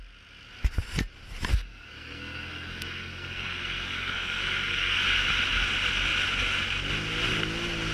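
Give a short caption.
Polaris Sportsman ATV engine running at trail speed, its pitch shifting as the throttle changes, with a steady hiss of wind and tyres.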